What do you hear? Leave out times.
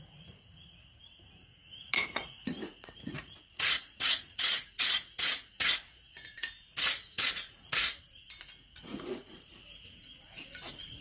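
Blacksmith's 1 kg engineer's hammer striking hot iron on an anvil.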